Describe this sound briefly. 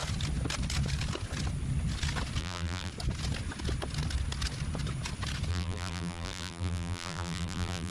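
Hand digging in hard red clay: a digging tool striking and scraping the soil, with many irregular knocks, over a steady low rumble.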